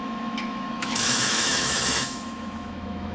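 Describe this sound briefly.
A MIG welder tack-welding a new steel frame rail to the torque box.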